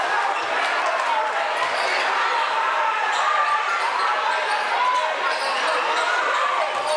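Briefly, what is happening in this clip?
A basketball being dribbled on a hardwood gym floor over the steady chatter of many spectators, echoing in a large gymnasium.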